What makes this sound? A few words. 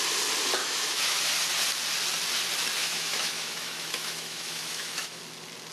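griddle sizzle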